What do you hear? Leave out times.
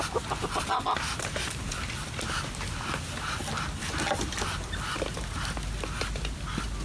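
Chickens clucking.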